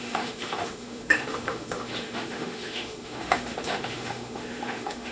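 Fried chicken wings being shaken in ranch dressing inside a lidded bowl: soft tumbling, with a few faint clicks and knocks from the lid and bowl.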